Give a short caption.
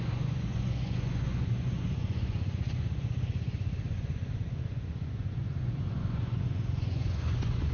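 A motor running steadily in the background, a low rumble with a few faint hissing swishes over it.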